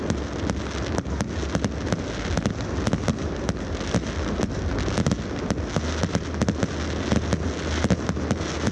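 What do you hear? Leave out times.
Fireworks display: a continuous barrage of bangs and crackles, with shells bursting in quick succession.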